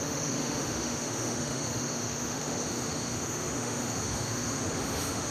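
Crickets chirring steadily in the background, a continuous high-pitched trill over a low, even hiss.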